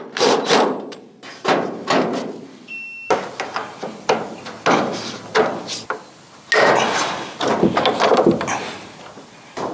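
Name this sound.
construction work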